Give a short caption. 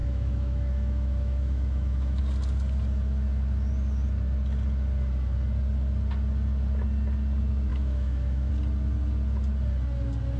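Cat 309 mini excavator's diesel engine running steadily, heard from inside the cab, with a hydraulic whine that dips briefly in pitch a few times as the boom and bucket work under load.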